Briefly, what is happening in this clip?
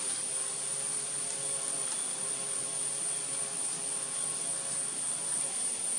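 Steady high-pitched insect chorus, an unbroken shrill hiss.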